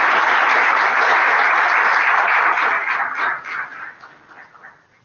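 Audience applauding, a dense steady clapping that fades away after about three seconds.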